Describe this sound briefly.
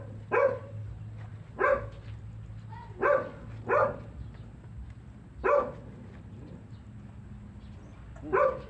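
A dog barking repeatedly, about a dozen short barks.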